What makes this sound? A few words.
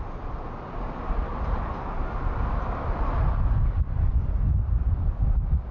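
traffic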